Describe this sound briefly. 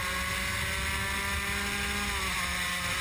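Two-stroke racing kart engine heard onboard at race pace, its pitch climbing on the straights and falling under braking into the corners, several times over.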